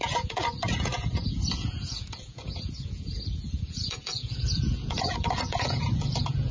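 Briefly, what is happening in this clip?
Wood fire crackling under a steel frying pan: scattered sharp pops and clicks in small clusters over a steady low rumble.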